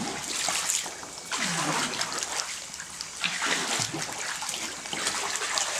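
Water splashing and sloshing around a bamboo raft as it is poled through still water, the splashes swelling about every two seconds with the pole strokes.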